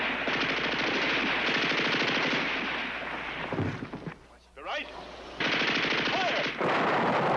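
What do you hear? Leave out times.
Belt-fed machine gun firing long bursts.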